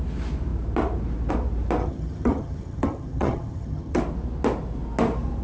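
A marker tapping on a whiteboard: about ten short, sharp taps, evenly spaced at about two a second, starting about half a second in.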